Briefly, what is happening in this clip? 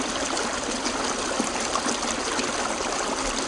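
A small rocky stream flowing and trickling over stones in a low cascade: a steady rush of running water with little bass.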